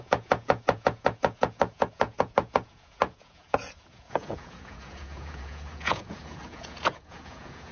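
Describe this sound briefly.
Large kitchen knife chopping cucumber and green pepper on a wooden cutting board.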